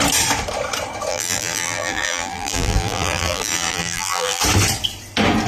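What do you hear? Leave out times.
Dishes, pots and cutlery clattering in a stainless steel sink as they are washed by hand.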